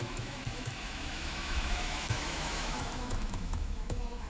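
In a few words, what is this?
keyboard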